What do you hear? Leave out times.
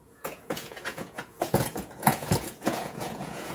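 Cardboard box being handled and pulled open by hand.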